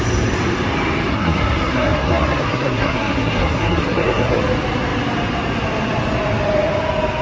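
Seoul Subway Line 8 electric train pulling into an underground station and slowing down: steady wheel and running rumble with a motor whine that slowly falls in pitch, getting quieter near the end.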